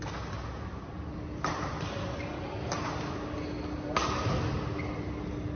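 Badminton rally: rackets striking a shuttlecock, four sharp hits about a second and a half apart, echoing in a large hall. A steady low hum starts about a second in.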